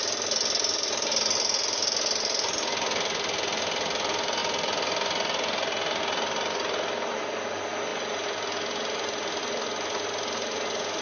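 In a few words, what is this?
milling machine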